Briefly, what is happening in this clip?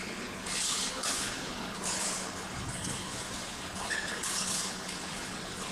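Badminton doubles play: irregular sharp cracks of rackets striking the shuttlecock and a few short shoe squeaks on the court floor, over background voices and a steady low hum in a large hall.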